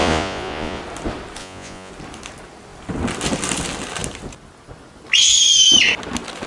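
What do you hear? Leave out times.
Thunderstorm.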